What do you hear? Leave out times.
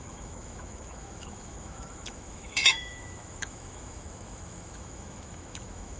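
A person eating a piece of hard-boiled duck egg with her mouth closed.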